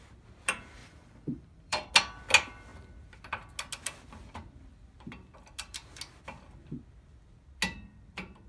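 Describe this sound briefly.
Ratchet wrench clicking in short runs of rapid clicks with pauses between, as it is swung back and forth to tighten a small engine's cylinder head bolts after a head gasket replacement.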